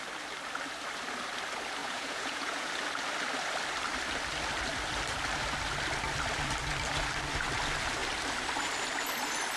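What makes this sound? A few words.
stream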